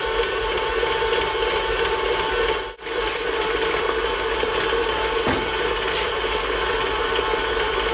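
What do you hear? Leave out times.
KitchenAid stand mixer's motor running steadily at high speed, beating royal icing in its steel bowl.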